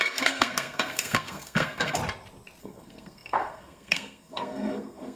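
Metal pressure cooker lid clattering against the pot's rim as it is fitted inside and locked with the handle: a dense run of metal clanks for about two seconds, then a few separate knocks.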